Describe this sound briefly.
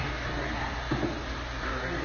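Busy room ambience: a steady low hum under faint distant voices.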